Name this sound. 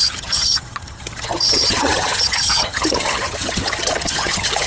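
water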